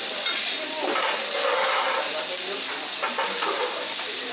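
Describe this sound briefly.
Food sizzling on a teppanyaki iron griddle, with metal spatulas scraping and tapping on the hot plate now and then.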